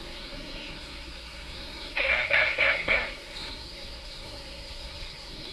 TaoMi 綠屋民宿, Nantou County - Frogs sound
Frogs sound, walking around at the Hostel
28 April 2015, 23:32